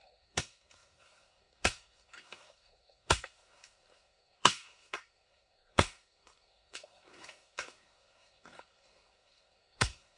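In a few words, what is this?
chopping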